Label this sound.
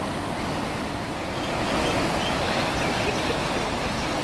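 ocean waves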